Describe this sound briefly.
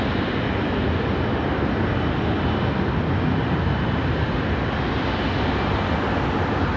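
Boeing 777F freighter's two GE90 turbofan engines running at taxi thrust as the aircraft rolls past close by: a steady, even jet rumble and hiss with a faint high tone.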